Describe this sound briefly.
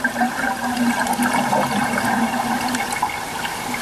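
Scuba diving regulator breathing underwater.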